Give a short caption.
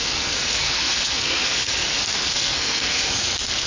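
Steady crackling hiss throughout.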